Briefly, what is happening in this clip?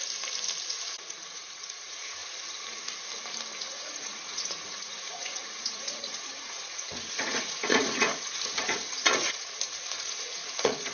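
Chopped onions sizzling as they fry in hot oil in an aluminium pot, a steady hiss that grows louder for a while mid-way.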